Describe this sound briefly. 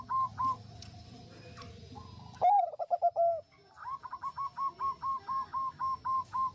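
Bangkok-type zebra dove (perkutut) singing.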